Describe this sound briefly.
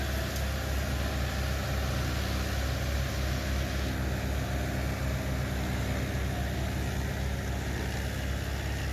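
Diesel engines of several New Holland tractors running hard together under load, hauling a heavily loaded sugarcane trailer through mud: a loud, steady low drone with a rapid throb.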